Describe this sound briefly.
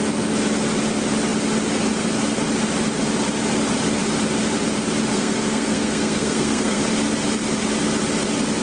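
Cessna 172's piston engine and propeller running steadily in flight, heard from inside the cabin: a loud, even drone with a strong low tone over a constant rushing noise.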